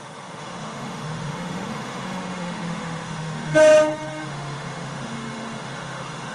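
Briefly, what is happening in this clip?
GWR Class 165 Thames Turbo diesel multiple unit pulling away, its underfloor diesel engines humming and growing louder as it gathers speed and draws past.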